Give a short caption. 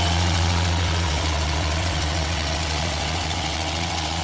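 Kubota tractor's diesel engine running while pulling a rotary tiller through soil.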